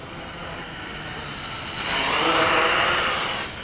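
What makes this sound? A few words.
quadcopter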